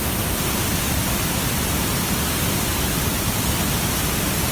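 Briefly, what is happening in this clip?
Rain-swollen, muddy stream in flood rushing through rapids and small falls over rocks: a steady, unbroken rush of white water.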